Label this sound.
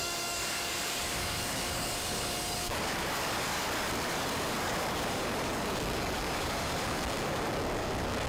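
drone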